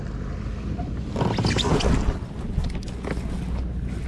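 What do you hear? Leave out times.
Sounds of fishing from a small boat on the water: scattered sharp knocks and clicks of handling aboard the hull over a steady bed of water and wind noise.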